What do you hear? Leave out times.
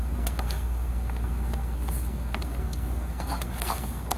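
Light taps and clicks of a stylus on a Huion Kamvas GT-191 pen display's screen, scattered through.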